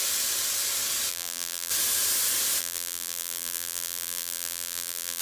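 Mushrooms sizzling steadily in a pot, frying fast over a very high gas flame so they don't release their water.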